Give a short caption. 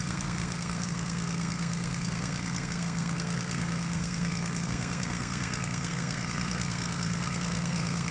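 Homemade 60 cc three-cylinder model ship's diesel engine running steadily.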